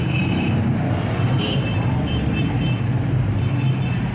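Steady din of road traffic: a constant low engine hum, with short high-pitched tones coming and going.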